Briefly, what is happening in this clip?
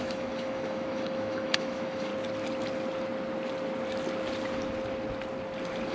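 Steady hum of a bass boat's electric trolling motor, a constant whine over wind noise on the microphone.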